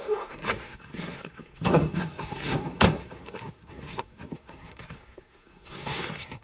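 Rustling and scraping of a nylon tactical backpack being handled and its pouch fumbled open, with a few sharp clicks.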